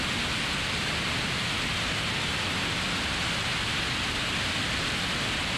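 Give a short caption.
Steady rush of airflow and engine noise from a Piper Archer single-engine light aircraft in level cruise flight: an even, unchanging hiss and drone.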